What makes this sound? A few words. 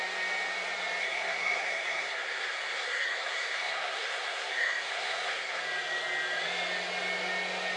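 ducted fan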